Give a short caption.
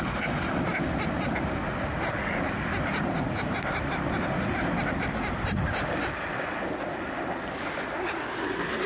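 Waterbirds at a pond, ducks and gulls, calling over a steady outdoor background noise.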